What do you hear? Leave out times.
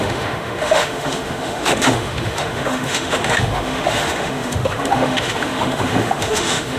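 Small fishing boat handling sounds: scattered knocks and clicks as a handline is worked over the gunwale, over a low steady hum.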